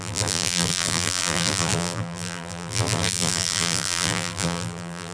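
Trading-card pack wrappers crinkling and tearing as packs are opened and handled, in a few short bursts.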